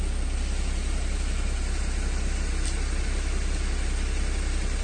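Engines of parked emergency vehicles idling: a steady low rumble with a faint even hum.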